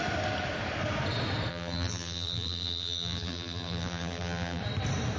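Basketball game on a gym court: the ball bounces repeatedly and sneakers squeak high on the floor, with players' voices in the background. There is a sharp knock about five seconds in.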